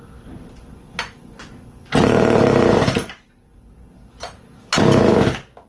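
Poulan 306A two-stroke chainsaw engine catching and running for about a second before dying, then catching again briefly near the end: short sputtering starts on a freshly rebuilt, not yet tuned carburetor. A few faint clicks come before each start.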